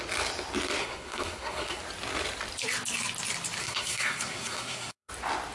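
Close-up chewing and mouth sounds of a man eating rice and side dishes by hand, with scattered small crunchy clicks. A short hummed "hmm" falls at the very start.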